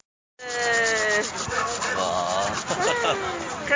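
After about half a second of silence, close, steady rubbing and crinkling handling noise from plastic film packaging being gripped and moved in the hand, over a few voices in the background.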